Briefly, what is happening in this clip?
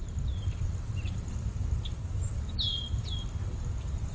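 A bird calling again and again in short, high, downward-sliding chirps.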